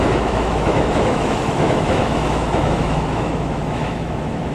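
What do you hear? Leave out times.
Another train passing close alongside, heard from inside a standing train.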